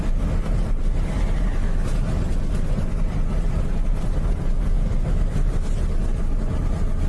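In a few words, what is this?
engine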